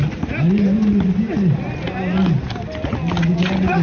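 A man's voice talking close by, almost without a break, over scattered knocks and footsteps from players running and a basketball bouncing on the asphalt court.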